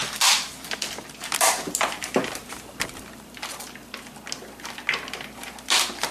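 A thin plastic deli container crackling and knocking as chopped onion is shaken out of it into a plastic mixing bowl. A handful of sharp crinkles and taps stand out among lighter ticks.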